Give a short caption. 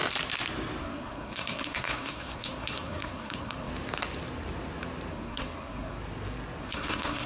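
Plastic pouches of sea salt crinkling as they are handled and turned over, in short irregular bursts.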